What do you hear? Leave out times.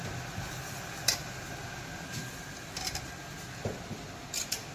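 Steel spatula stirring a potato and capsicum stir-fry in a stainless-steel pan, scraping and clinking irregularly against the metal, over a steady low hum.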